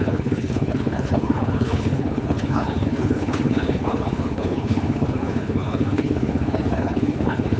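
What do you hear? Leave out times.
An engine running steadily close by.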